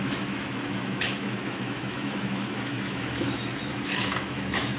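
Sheer fabric rustling and crinkling as it is folded into small pleats by hand, in short rustles about a second in and again near the end, over a steady low hum.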